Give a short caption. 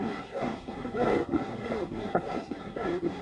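An upper stone rocking over a flat Andean grinding stone (batán), crushing toasted cañihua grain.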